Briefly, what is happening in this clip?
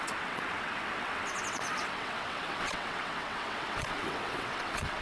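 Sharp knocks and cracks of a fixed-blade knife being struck through a short stick on a tree stump, splitting it lengthwise into a sap spout.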